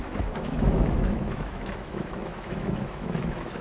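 Heavy rain falling steadily, with a low rumble of thunder that swells about a second in and rolls on underneath.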